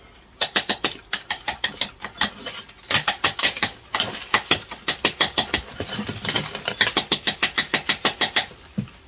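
Lechuza Pon mineral granules clicking and rattling as a plant is potted in them: a quick run of small sharp clicks, about five a second.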